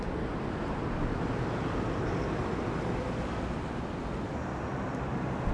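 Steady traffic noise of a busy city road.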